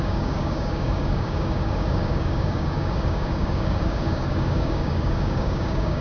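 Steady road noise inside a moving car's cabin: tyre rumble on the pavement with a low, even engine hum.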